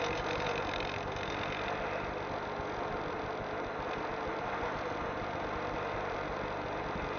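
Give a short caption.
Electric RC glider in flight, heard from its onboard camera microphone: a steady whirring drone with a hum that wavers slowly in pitch.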